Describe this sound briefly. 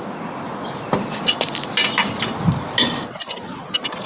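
Lug wrench clinking on the lug nuts of a steel wheel as the nuts are cracked loose.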